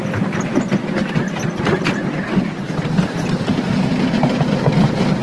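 7¼-inch gauge miniature steam railway train running along the track: a steady low rumble with the carriage wheels clicking and rattling irregularly on the rails.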